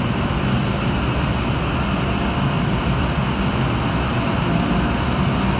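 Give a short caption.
Cabin noise inside an E7/W7-series Hokuriku Shinkansen train as it pulls out of the station: a steady low rumble with a faint hum.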